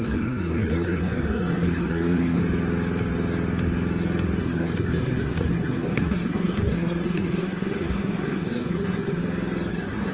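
Mountfield SP535 HW self-propelled petrol lawn mower's engine running steadily while cutting grass.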